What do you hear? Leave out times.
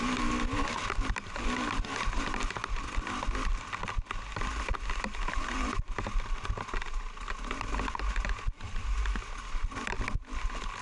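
Dirt bike engine revving up and down as it is ridden hard along a rough trail, with frequent knocks and rattles from the bike jolting over the ground.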